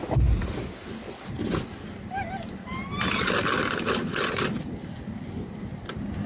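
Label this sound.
road vehicle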